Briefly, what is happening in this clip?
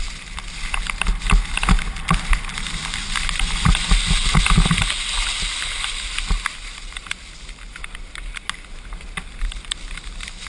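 Mountain bike descending a muddy trail at speed: tyre noise on wet dirt with frequent sharp rattles and knocks from the bike over bumps, over a low rumble of wind on the microphone.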